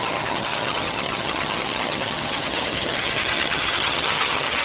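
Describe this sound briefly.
Veteran cars driving slowly past one after another, their small early engines running.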